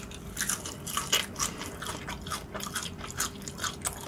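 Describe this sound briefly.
Crispy maple butter garlic fried chicken being bitten and chewed close to the microphone.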